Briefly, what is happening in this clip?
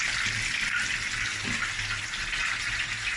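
A breaded cutlet shallow-frying in oil in a pan.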